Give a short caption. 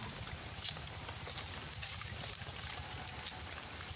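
Outdoor forest ambience: a steady, high-pitched insect drone.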